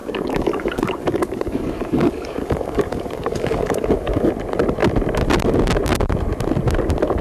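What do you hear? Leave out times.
Muffled rumble of flowing stream water heard through an underwater camera's housing, with scattered sharp clicks and knocks.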